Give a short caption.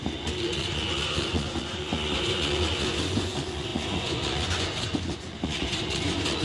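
Tokyo Metro 10000 series electric train passing at close range, a heavy rumble with wheels clacking over the rail joints.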